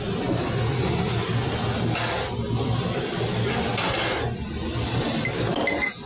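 Food-prep clatter: a utensil clinking and scraping against a plastic jar while spreading onto bread rolls, in a few short clusters near the start and near the end, over a steady hiss.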